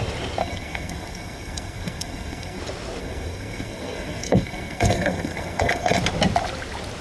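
Sharp knocks and clatter in a small jon boat as a small catfish is unhooked from a landing net with pliers. The knocks come in a cluster from about four and a half seconds in, with one more right at the end, after several quiet seconds.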